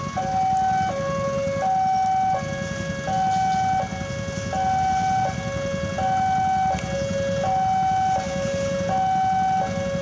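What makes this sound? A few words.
level crossing alarm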